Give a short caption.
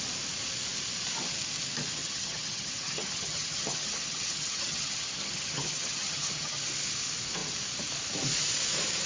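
Chicken leg quarters sizzling steadily over hot charcoal, with scattered clicks and scrapes of metal tongs against the grill grate as the pieces are moved and turned.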